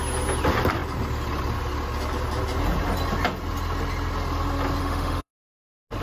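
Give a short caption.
Dennis side-loader garbage truck working a bin: its diesel engine revs while the hydraulic lifting arm whines up and down in rising and falling glides, with a few metallic knocks.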